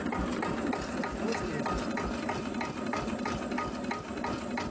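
Cunewalder single-cylinder hopper-cooled diesel engine running very slowly at a low idle, with a regular ticking about three times a second.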